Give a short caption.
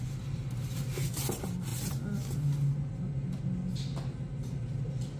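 Steady low hum of commercial kitchen equipment.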